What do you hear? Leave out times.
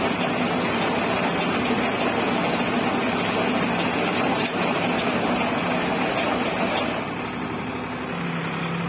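Sonalika 740 tractor engine running steadily while the tractor-drawn straw baler it drives works through the field, a dense mechanical din.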